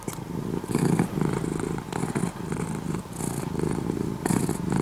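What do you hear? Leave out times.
Domestic cat purring steadily at close range.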